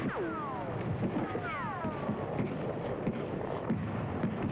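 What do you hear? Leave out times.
Continuous battle gunfire, rifle and machine-gun shots packed close together with explosion noise.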